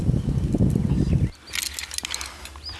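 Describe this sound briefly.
Climbing hardware, carabiners and quickdraws on a harness, clinking and jingling in scattered light clicks as the climber moves.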